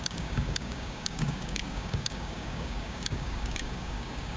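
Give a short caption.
Computer mouse and keyboard clicks at irregular intervals, sometimes several in quick succession, over a faint low hum.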